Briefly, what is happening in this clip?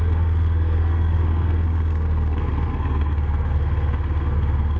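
Cessna F150L's four-cylinder Continental O-200 engine and propeller running steadily in flight, heard inside the cabin.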